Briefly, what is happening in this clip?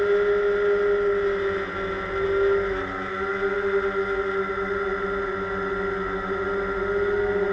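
DJI Phantom quadcopter's electric motors and propellers running with a steady whine while it hovers and manoeuvres, heard up close from the camera mounted on the drone.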